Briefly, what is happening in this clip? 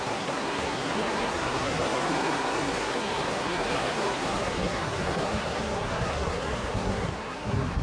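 Hérault river in spate, its swollen floodwater rushing by with a steady, even noise.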